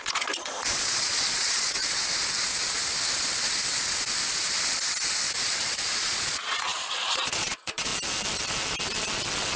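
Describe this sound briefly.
Gas blowtorch hissing steadily as its flame heats corroded bolts to free them, broken off by a few brief gaps.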